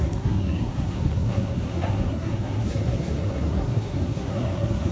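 Kawasaki Heavy Industries C151 metro train running, heard from inside the passenger car: a steady low rumble with a constant thin tone over it.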